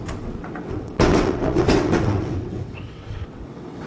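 Kitchen cabinet doors being handled and shut: a light click, then a clattering stretch with two sharp knocks, the first a little over a second in and the second about two-thirds of a second later, dying away soon after.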